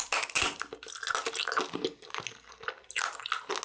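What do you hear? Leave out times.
Eyeball-jelly tanghulu being bitten and chewed: the hard sugar-candy shell cracks and crunches, mixed with chewing of the soft jelly inside.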